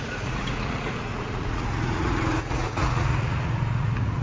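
Small motorcycle engine running close by, slowly getting louder, over general street traffic noise.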